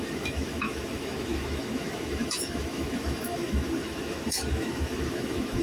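Steel cleaver blade clinking against a cutting board as raw chicken liver is pressed and cut. There are two sharp clinks about two seconds apart and a few fainter ticks, over a low steady hum.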